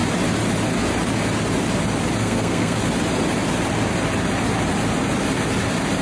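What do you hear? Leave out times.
Steady, dense rushing rattle of match-splint processing machinery, unchanging throughout, with a faint low hum underneath.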